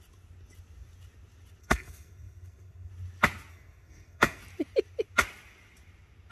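Firewood being struck: five sharp wooden knocks, spaced about a second apart.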